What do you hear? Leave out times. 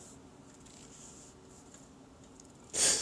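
A man crying.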